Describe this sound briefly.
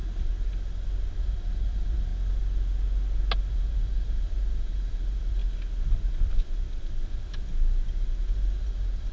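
Car driving: a steady low rumble of engine and road noise.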